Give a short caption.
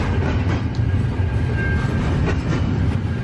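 Double-stack intermodal container cars of a freight train rolling past: a steady low rumble of steel wheels on rail with irregular clacks.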